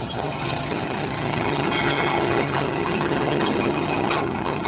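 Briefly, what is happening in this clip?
Diesel engines of a Mahindra 575 tractor and a JCB backhoe loader running, with a steady engine hum and several sharp knocks along the way.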